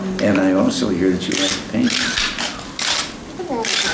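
Press photographers' camera shutters clicking several times in short bursts, the loudest near the end, under quiet talk.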